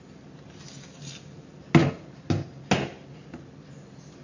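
A spoon stirring a thick, foamy gelatin and beaten egg-white mixture in a plastic bowl: faint stirring sounds, with three sharp knocks of the spoon against the bowl about two to three seconds in and a lighter click near the end.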